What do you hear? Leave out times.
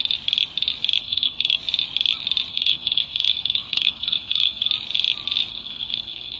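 Wetland animal calls.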